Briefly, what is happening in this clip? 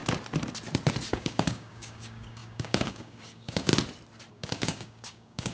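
Bare hands slapping and punching a free-standing striking dummy with padded arms: quick flurries of sharp smacks and thuds from strikes and blocks on the dummy's arms and head, with short pauses between flurries.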